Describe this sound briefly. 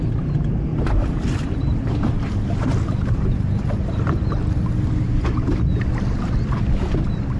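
Wind buffeting the microphone and choppy lake water slapping against the hull of a bass boat, under a steady low hum and a few sharp knocks.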